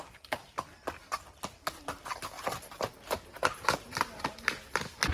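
A horse's hooves clip-clopping on brick paving at a walk, about three to four hoof strikes a second. Near the end a louder steady low rumble takes over.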